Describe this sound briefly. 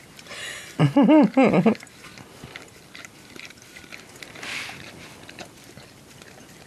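A dog licking and nudging a muffin around a stainless steel food bowl, with faint scattered clicks and licks.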